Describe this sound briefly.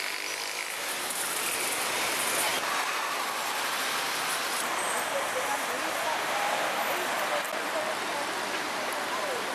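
Busy city avenue street ambience.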